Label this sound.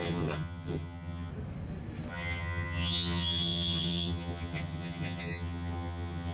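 cat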